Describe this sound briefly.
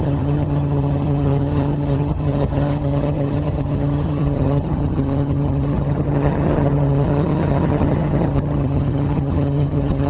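Electric outrunner motor and propeller of a foam RC delta wing running steadily in flight as a steady whine, with heavy wind rush on the wing-mounted camera's microphone.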